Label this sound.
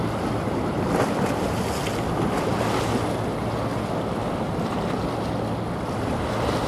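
ship engine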